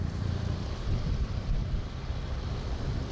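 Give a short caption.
Steady low rumble of inline skate wheels rolling over rough concrete, mixed with wind buffeting the microphone at skating speed.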